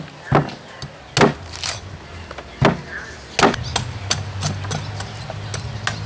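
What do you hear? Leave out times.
A cleaver hacking into a young green coconut on a wooden chopping block.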